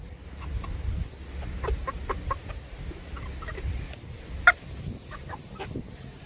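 Chickens clucking, many short scattered clucks from a flock of hens crowded close, with one louder, sharper call about four and a half seconds in.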